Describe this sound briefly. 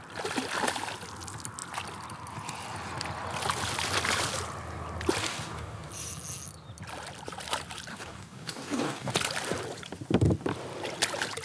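A hooked smallmouth bass splashing and thrashing at the surface beside a kayak as it is played in, in repeated surges of splashing with sharp little clicks and knocks in between.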